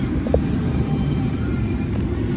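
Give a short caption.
Sydney Trains C set double-deck electric train moving along the platform: a steady rumble with a few held whining tones from its chopper-controlled traction equipment.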